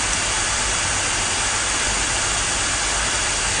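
Steady, even background hiss with no other sound in it.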